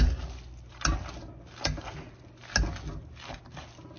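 Metal potato masher pressing through mashed potatoes and knocking on the bottom of an enamelled pot: about one dull thump a second, four strong ones and then fainter ones near the end.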